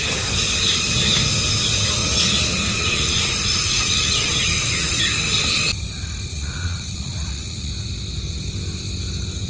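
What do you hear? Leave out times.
Night chorus of insects and frogs: a dense, steady, high-pitched trilling and chirping.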